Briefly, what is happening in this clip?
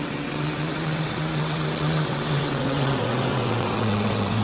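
Super Sport class pulling tractor's engine running hard under load during a pull.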